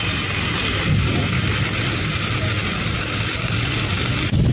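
Stick-welding (manual arc) electrode burning against the steel plate of an excavator bucket seam: a steady, even crackling hiss that stops abruptly near the end as the arc breaks.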